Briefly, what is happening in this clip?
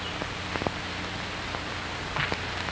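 Steady hiss with a low, even hum beneath it, the soundtrack's background noise, broken only by a few faint scattered clicks.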